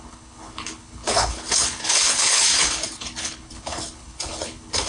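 Rustling and rubbing as a hand fluffs rainbow shredded stuffing inside a large inflated latex balloon and is drawn back out through its neck, loudest about one and a half to two and a half seconds in.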